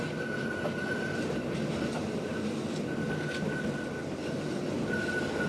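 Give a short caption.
Konstal 105Na tram running, heard from inside the car: a steady rumble of wheels on rails.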